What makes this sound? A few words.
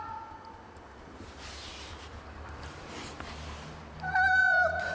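voice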